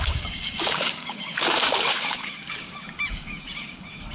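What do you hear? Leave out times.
A hooked traíra (trahira) thrashing and splashing at the water's surface beside the kayak, in several bursts.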